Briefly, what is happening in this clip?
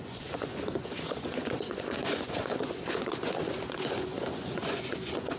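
Close handling noise at the microphone: a sharp knock.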